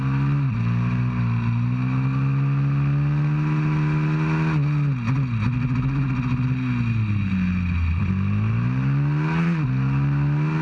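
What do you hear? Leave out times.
A 190cc pit bike's four-stroke single-cylinder engine heard from onboard, loud and close. Its pitch climbs under throttle and falls away again and again as the bike accelerates, shifts and slows for corners.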